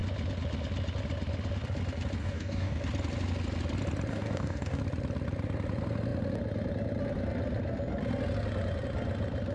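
Harley-Davidson Panhead V-twin engine of a chopper running steadily at low road speed as the bike is ridden, a continuous beat of exhaust pulses.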